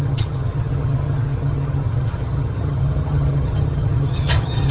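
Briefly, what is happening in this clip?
A steady low mechanical hum runs throughout.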